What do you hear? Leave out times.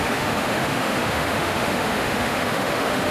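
Steady rush of a waterfall in heavy flow, white water cascading down over boulders.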